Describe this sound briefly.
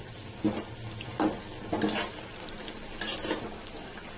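Thick drumstick-and-raw-mango curry boiling on a high flame: about half a dozen soft pops of bubbles bursting through the gravy, scattered irregularly over a low steady hum.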